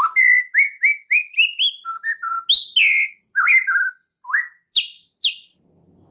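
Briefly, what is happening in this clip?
Young white-rumped shama singing.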